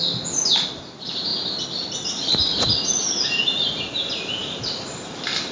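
Several birds chirping and trilling in quick, overlapping calls, played from a television's forest soundtrack. Two soft knocks come about halfway through.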